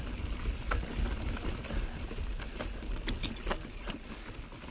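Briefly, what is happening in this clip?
Mountain bike rolling over rocky, chunky singletrack: a steady low rumble from the knobby tyres on rock, with frequent sharp clicks, knocks and rattles from the bike.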